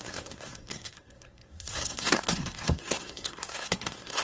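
Clear plastic packaging crinkling and rustling as a bagged scrapbook paper kit is handled, with a short lull a little over a second in before the crinkling picks up again.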